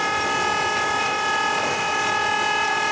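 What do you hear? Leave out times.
Electric locomotive shrieking constantly: a steady, high-pitched, multi-tone whine over the rumble of the train at speed in the cab.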